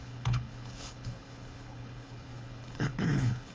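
A few sharp clicks of computer keys and a mouse near the start, over a steady low hum. A little past the middle comes a brief throat-clearing sound from the person at the computer, then a few faint clicks.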